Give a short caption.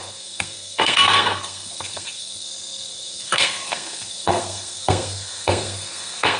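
Cleaver chopping through a log of bun dough and knocking on a wooden cutting board.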